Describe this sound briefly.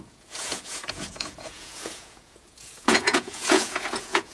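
Chinese mini lathe motor running with a steady whine while the tool cuts brass, parting off a spinning top.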